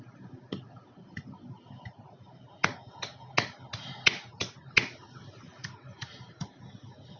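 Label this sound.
finger snap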